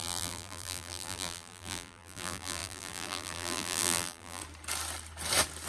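Plastic packaging bag crinkling and rustling in irregular bursts as clothing is handled.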